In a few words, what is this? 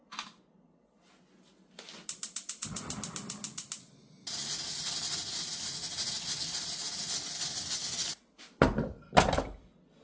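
pressure cooker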